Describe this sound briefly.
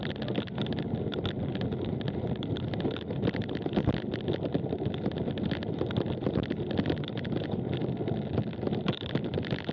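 Steady wind rush over the microphone of a camera riding on a cyclocross bike, with frequent small rattles and knocks from the bike over rough ground.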